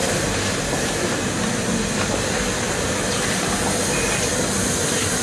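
Steady running noise of a rice-husk-fired steam boiler's machinery, an even hiss and rumble. Right at the start, a brief rush of rice husk pouring from a sack into the fuel feed hopper.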